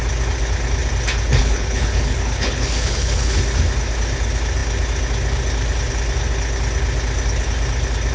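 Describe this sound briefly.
Volvo A25G articulated hauler's diesel engine idling steadily, heard from inside the cab as a constant low drone.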